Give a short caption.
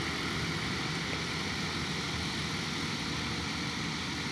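AW6120 rice combine harvester running steadily as it cuts through a standing paddy.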